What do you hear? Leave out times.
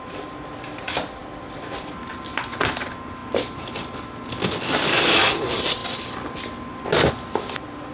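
Groceries being unpacked onto a kitchen counter.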